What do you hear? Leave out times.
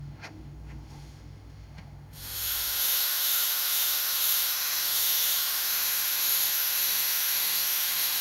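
Angle grinder grinding a steel knife blade: a steady hiss of the disc on the metal.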